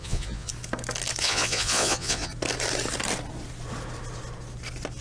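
Wax paper wrapper of a 1989 Bowman baseball card pack being torn open and crinkled by hand, a busy run of crackling in the first half that thins to a few small crackles near the end.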